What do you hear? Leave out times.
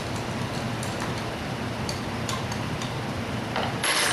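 Scattered light clicks and taps of small metal parts and a hand tool as a Zenoah G270RC two-stroke engine is assembled by hand, over a steady low shop hum.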